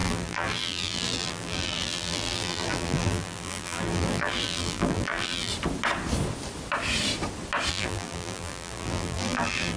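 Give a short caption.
Chalk drawing lines on a chalkboard: a string of sharp taps and short strokes.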